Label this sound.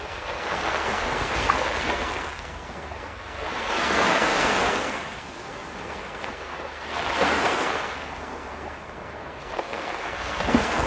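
waves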